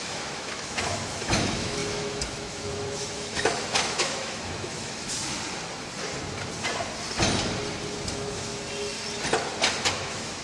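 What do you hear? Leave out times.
Multi-station deep-drawing transfer press stamping oil filter housings in automatic cycle.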